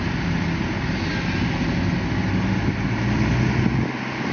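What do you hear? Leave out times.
Heavy diesel engine of a large construction machine running steadily, its pitch rising and falling as it works.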